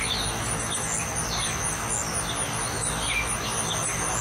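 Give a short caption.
Evening garden ambience: a chorus of insects keeps up a steady, evenly pulsing high trill.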